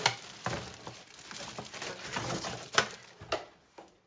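Clear plastic wrapping crinkling and rustling as it is handled, with a few sharper crackles; it dies down near the end.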